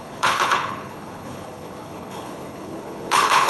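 Two short bursts of handling noise, with clinks, as lab glassware is handled on the bench: one about half a second in, the other near the end.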